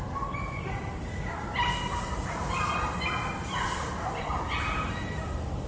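Wild birds calling: a busy run of short, clear, overlapping notes, thickest from about two to five seconds in, over a low steady rumble.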